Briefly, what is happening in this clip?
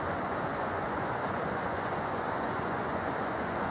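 Mountain stream rushing down a rocky cascade.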